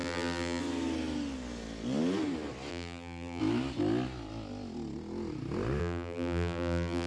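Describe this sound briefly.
Enduro motorcycle engines revving up and down again and again, the pitch rising and falling with each blip of the throttle.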